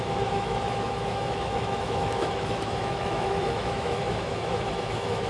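Steady engine and road noise inside a bus cabin, with a constant low drone.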